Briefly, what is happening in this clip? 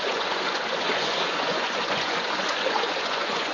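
Shallow stream water trickling and flowing steadily.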